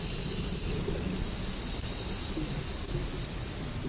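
Muffled underwater noise: a low rumble with a thin high hiss in the first second, and a single sharp click about halfway through.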